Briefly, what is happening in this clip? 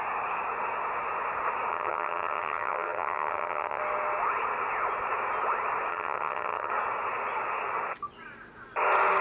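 Elecraft KX2 shortwave transceiver's receiver audio: band-noise hiss and static heard through its narrow sideband filter as it is tuned across the bands, with a few faint steady tones. The sound drops out briefly several times and changes level as the tuning moves.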